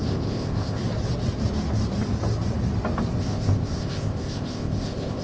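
Whiteboard eraser wiping a whiteboard, a faint rubbing made of repeated strokes.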